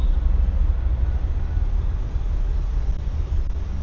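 Loud, uneven low rumble of outdoor background noise, with a faint hiss above it.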